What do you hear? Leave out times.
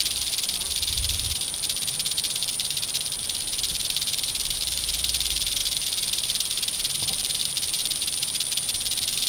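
Western diamondback rattlesnake rattling its tail in a steady, unbroken buzz: the warning of a disturbed, defensive snake.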